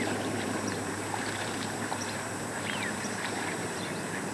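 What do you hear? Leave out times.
A flock of ducks resting on open water.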